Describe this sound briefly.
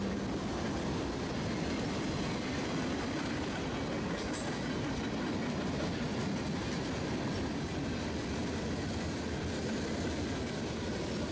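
Freight cars of a CSX mixed freight train rolling past close by: a steady rumble and clatter of steel wheels on the rails as boxcars, covered hoppers and lumber-loaded centerbeam flatcars go by.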